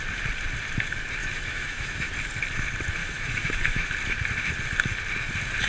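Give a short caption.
Full-suspension mountain bike being ridden off-road, heard through an action camera: a steady rush of wind and tyres rolling over a leaf-covered grassy track, with low rumbles and small knocks as the bike goes over bumps.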